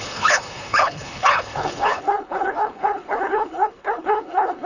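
Dog barking: three separate barks half a second apart over the wash of surf, then the surf drops out and a quick, even run of short barks follows, about three a second.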